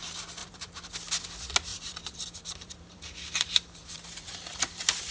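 Paper rustling with scattered light ticks and snaps as a handmade paper envelope is slid into a paper pocket on a junk journal page and the page is pressed flat.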